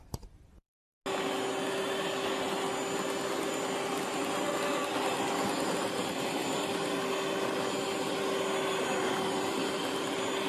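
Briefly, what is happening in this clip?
Electric hand mixer running steadily with a constant motor hum, its beaters churning thick butter, sugar and egg batter in a stainless steel bowl.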